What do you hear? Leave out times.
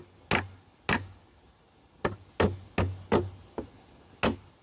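Hammer driving nails into a wooden chair frame.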